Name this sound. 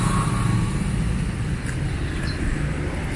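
road traffic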